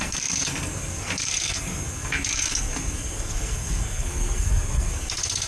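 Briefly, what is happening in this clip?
Ratcheting torque wrench tightening the front wheel-hub spindle nut to 18 foot-pounds.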